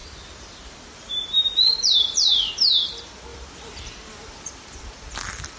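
A bird calls once, about a second in: a short level note followed by three quick whistles, each falling in pitch. Under it there is only a faint low rumble.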